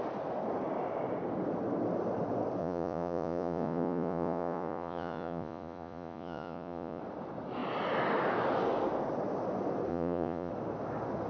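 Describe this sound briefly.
Sea and water noise with several short, high, wavering whale calls.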